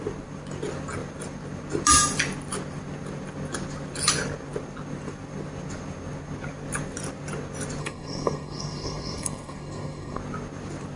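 A metal spoon clinks once, sharply, against a glass bowl of dipping sauce about two seconds in, with a brief ring; a softer clink follows about two seconds later.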